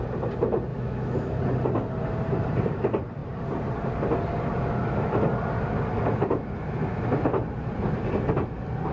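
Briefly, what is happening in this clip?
Interior running noise of a JR Kyushu 783 series electric train at speed: a steady low rumble broken by frequent clacks from the wheels on the rails.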